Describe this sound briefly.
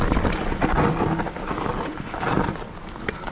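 Vitus Sentier 27 VR mountain bike rolling fast over a dirt woodland trail.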